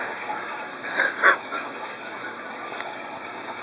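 A mostly quiet room, with two brief muffled sounds close together about one and a half seconds in from a person with a mouthful of dry saltine crackers.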